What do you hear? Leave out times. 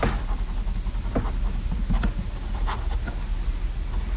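Pilot Custom 823 fountain pen with a medium nib writing on 90 gsm Rhodia paper: soft scratching strokes and irregular small ticks as the nib touches down and lifts, over a low steady hum.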